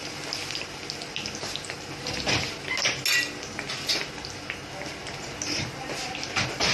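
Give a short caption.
Beignets deep-frying in a pan of hot oil with scattered small crackles.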